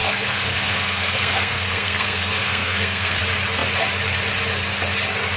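Shredded carrot and jicama filling sizzling steadily in a frying pan while being stir-fried with a wooden spatula, its water cooking off, over a steady low hum.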